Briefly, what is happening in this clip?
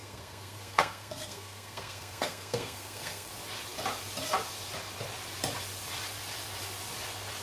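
A meat-and-vegetable stir-fry sizzling in a nonstick wok while a perforated metal spoon stirs it, with irregular clicks and scrapes of the spoon against the pan over the steady hiss. A steady low hum runs underneath.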